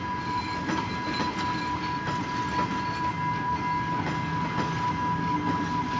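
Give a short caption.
Diesel passenger train rolling over a level crossing: wheels clattering over the rail joints, under a steady high tone from the crossing's warning signal.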